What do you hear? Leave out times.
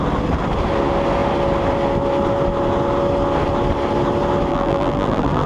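Motorcycle engine running at road speed, heard from the rider's seat, with rushing wind and road noise.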